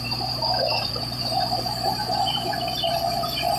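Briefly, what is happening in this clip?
Kubota MU4501 diesel tractor running with a steady hum while its rotary tiller churns and splashes through water and mud in a flooded paddy field.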